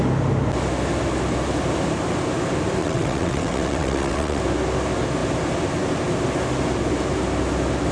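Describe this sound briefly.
River cruise boat under way: a steady engine drone mixed with water rushing in the churning wake and wind buffeting the microphone.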